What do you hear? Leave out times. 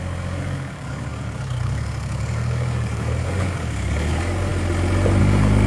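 Toyota 2H four-litre pushrod diesel with an aftermarket turbo, in a Jeep truck, running at low revs as the truck crawls through a rocky creek.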